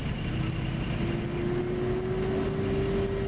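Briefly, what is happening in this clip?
Scania coach running at cruising speed, its engine drone and road noise heard from a seat near the rear of the passenger cabin.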